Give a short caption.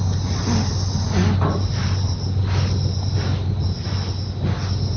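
Crickets chirping in regular high-pitched pulses, under a steady low hum.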